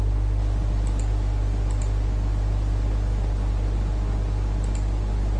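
Computer mouse button clicks, four pairs of quick faint clicks, over a steady low electrical hum.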